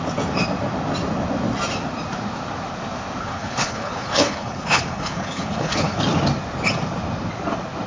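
San Francisco Muni PCC streetcar 1159 rolling slowly with a low rumble, and sharp metallic clicks and clacks scattered through it, the loudest a little after the middle.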